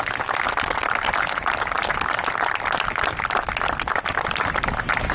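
Audience applauding: many hands clapping at once in a dense, irregular clatter.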